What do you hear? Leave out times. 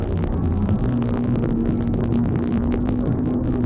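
Personal watercraft (jet ski) engine running at speed over open-ocean chop: a steady drone whose pitch wavers.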